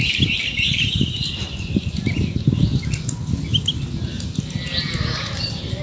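Ducklings giving short, high peeps now and then, over a low, irregular rumbling and knocking.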